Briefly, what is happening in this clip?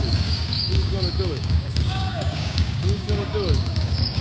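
Basketballs bouncing on a wooden sports-hall floor, several at once in an irregular patter, with players' voices in the background.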